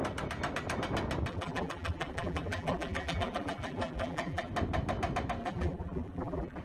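Hydraulic breaker on a Hidromek excavator hammering hard rock in rapid, even blows, about ten a second, over the excavator's diesel engine running. The hammering stops about five and a half seconds in, leaving the engine.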